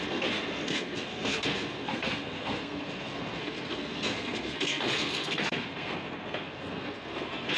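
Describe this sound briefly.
Karakoram Express passenger coaches rolling past as the train pulls out, wheels clacking over the rail joints at irregular intervals over a steady running noise from the wheels and underframes.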